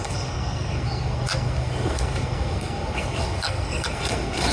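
Team Associated DR10 RC car running over a dirt track some way off: scattered sharp clicks and rattles over a low rumble as its body shakes, growing a little louder near the end.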